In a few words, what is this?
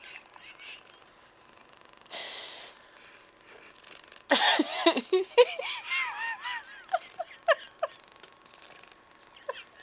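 laughter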